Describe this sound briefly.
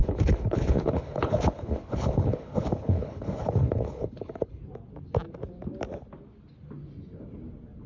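Handling noise from a phone being moved and set up: rubbing.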